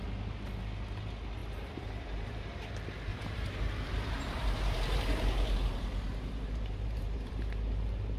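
A road vehicle driving past, its noise swelling to a peak about five seconds in and then fading away.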